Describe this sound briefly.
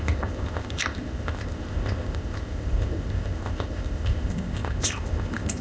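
Biting and chewing of soft, chewy strawberry mochi, with sharp, sticky mouth clicks scattered irregularly over a steady low hum.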